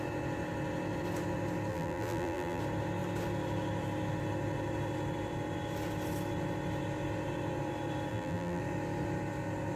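A steady mechanical hum of several held tones, like a small motor running, with a few faint light ticks.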